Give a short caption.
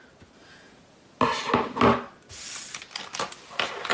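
Plastic Lego minifigure blind bag being cut open with scissors, torn and crinkled as its contents are taken out.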